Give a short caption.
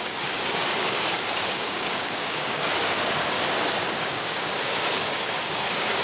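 A small rain-swollen brook rushing in white-water rapids over and around rocks: a loud, steady rushing of water with gentle swells.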